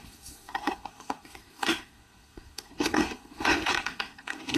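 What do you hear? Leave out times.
A capsule espresso machine being loaded.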